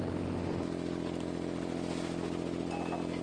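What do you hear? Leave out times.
A motorboat's inboard diesel engine running steadily at cruising speed, heard from aboard.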